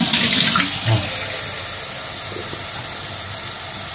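Kitchen tap running into a cup, filling it with water. The stream is loudest in the first second as it hits the empty cup, then runs steadily.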